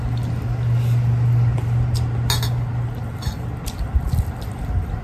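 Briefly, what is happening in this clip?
Close-up eating by hand: fingers squishing rice and curry against steel plates, with chewing and wet mouth smacks and scattered short clicks.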